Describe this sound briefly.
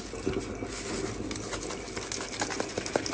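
Water running from the tap into a bathtub covered in bubble-bath foam: a steady rush of filling water with the fizz of bubbles.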